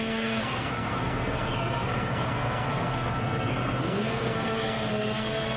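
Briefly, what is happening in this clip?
Fire apparatus engines running steadily at a fire scene, a loud low drone.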